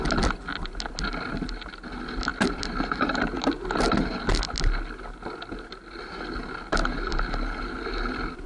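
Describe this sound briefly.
Mountain bike descending a dirt forest trail: tyres rolling on the dirt with sharp clatters and knocks from the bike over bumps and roots.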